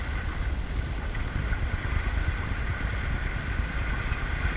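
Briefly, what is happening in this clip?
Steady wind buffeting the microphone and water rushing along the hull of a Cross 18 trimaran under way, with a steady higher hiss over the low rumble.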